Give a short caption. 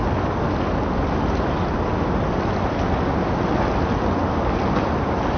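Steady outdoor waterfront ambience: an even wash of wind and water noise.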